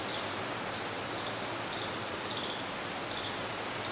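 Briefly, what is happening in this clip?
Small birds chirping at a high pitch, over and over.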